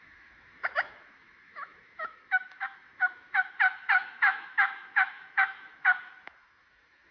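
Turkey yelping: a run of about fifteen short yelps that starts slowly about a second in, quickens and grows louder toward the middle, then tails off and stops.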